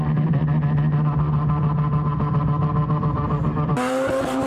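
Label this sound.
car sound imitation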